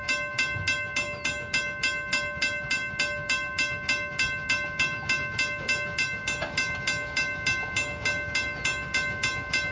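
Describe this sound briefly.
Strasburg Rail Road No. 90, a 2-10-0 steam locomotive, working uphill with a freight train.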